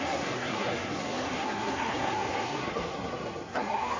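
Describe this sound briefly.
Universal shredder with two 30 kW electric motors grinding bearing steel chips through its fitted screen.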